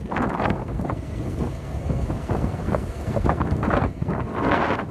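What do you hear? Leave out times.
Wind buffeting the microphone while riding at speed, over the low rumble of skateboard wheels rolling on asphalt.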